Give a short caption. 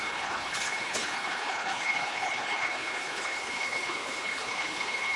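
AirTrain JFK car running, heard from inside the cabin as it nears a station.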